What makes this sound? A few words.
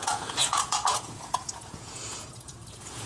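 hand tool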